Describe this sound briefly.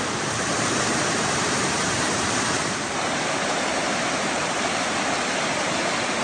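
Water rushing steadily over shallow rock cascades at a waterfall, a constant splashing hiss.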